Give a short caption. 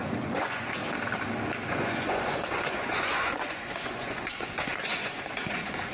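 Skateboard wheels rolling on concrete, with repeated sharp clacks of wheels and decks hitting the ground.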